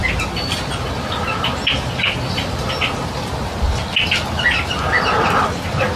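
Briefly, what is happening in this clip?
A flock of red-winged blackbirds calling while feeding on the ground: many short chips and chatter notes overlapping irregularly, with a few softer, longer calls mixed in.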